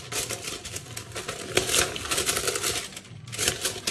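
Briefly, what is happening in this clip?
Paper and plastic packaging being handled and unfolded by hand.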